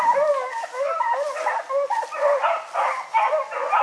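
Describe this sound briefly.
A pack of rabbit hounds baying without a break as they run a rabbit's track. Many voices overlap in a dense run of short yelps and bawls.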